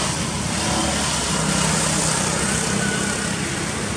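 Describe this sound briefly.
Steady low drone of an engine.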